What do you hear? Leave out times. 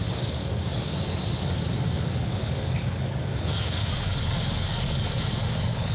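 Small electric RC helicopter in flight.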